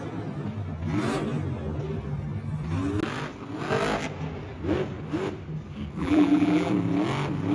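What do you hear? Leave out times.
Megalodon monster truck's supercharged V8 engine revving hard in repeated rising and falling bursts.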